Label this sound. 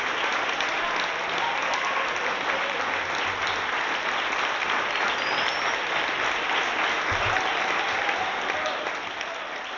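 crowd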